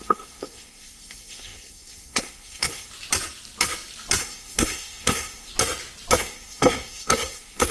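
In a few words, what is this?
hammer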